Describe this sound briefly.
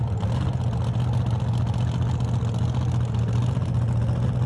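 Supercharged alcohol-burning engine of a Fiat-bodied drag-racing altered running at a loud, steady idle.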